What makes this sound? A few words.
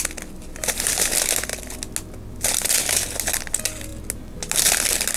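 plastic packet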